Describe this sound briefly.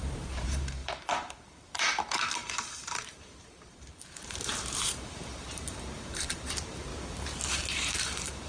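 A metal spoon scooping hummus out of a plastic tub and scraping it into a square ceramic bowl: soft scrapes with a few sharp clicks as the spoon knocks the bowl and the tub.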